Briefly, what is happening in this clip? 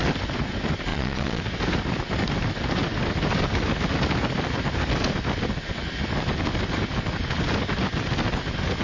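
Wind buffeting the microphone at the window of a moving Intercity train, over the steady rumble of its wheels on the rails.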